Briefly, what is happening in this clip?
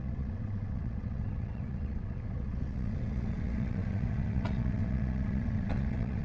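JCB 4CX backhoe loader's diesel engine running steadily while the backhoe digs out a trench.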